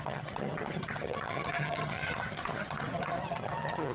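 Young players' voices shouting on a football pitch over outdoor ambience, with scattered light knocks and one sharp thump about two seconds in.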